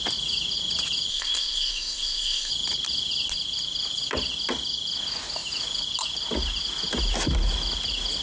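Steady, rapidly pulsing chirping of insects, with several sharp clicks scattered through it and a low thump about seven seconds in.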